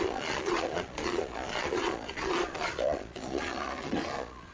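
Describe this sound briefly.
Par-boiled basmati rice being mixed into masala in a large aluminium pot with the back of a metal ladle: a continuous scraping, rustling sound of rice and ladle against the pot with small clicks.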